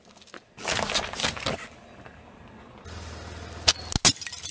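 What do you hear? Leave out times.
A car tyre rolling over and crushing objects one after another. It makes a string of separate crunches, cracks and pops, about eight in all, with a low steady hum between them.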